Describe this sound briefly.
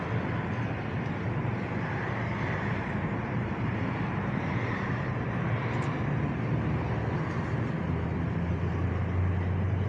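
Steady low rumble of vehicle engine noise with a constant hum, like an engine running nearby.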